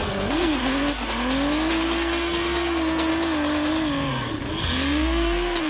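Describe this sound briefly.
Drift car's engine revving hard, its pitch climbing and dropping again and again as the throttle is worked through a slide, with tyres squealing, heard from inside the car.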